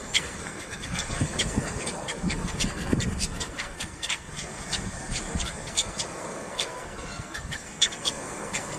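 A flock of gulls calling in many short, sharp cries, over the steady wash of sea surf.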